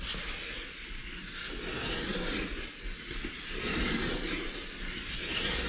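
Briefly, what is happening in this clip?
Charcoal stick scratching and rubbing over paper in looping scribbled strokes, a steady rasp that swells with each stroke.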